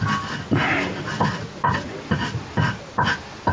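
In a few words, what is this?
grinding stone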